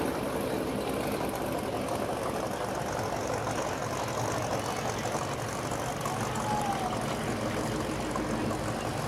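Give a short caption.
Engines of classic cars and hot rods running at idle as they roll slowly past in a line, a steady low engine note that does not change much.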